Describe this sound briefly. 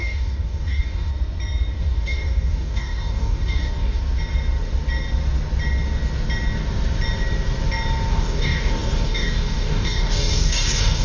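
Amtrak GE P42DC diesel locomotive and its passenger train running past at close range, with a bell ringing steadily and two bursts of hiss.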